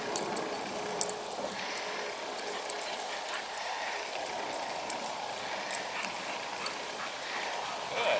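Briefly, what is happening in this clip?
German Shepherd whining softly at intervals while working close at heel.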